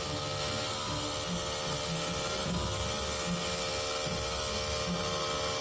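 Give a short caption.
Rotary snowplow train working through deep snow: the spinning rotary and the diesel locomotives pushing it give a steady mechanical whine, several steady pitches held over an uneven low rumble.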